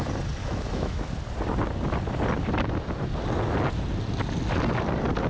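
Wind buffeting the microphone of a camera on a moving bicycle, a steady low rumble with short gusty crackles, mixed with road and street traffic noise.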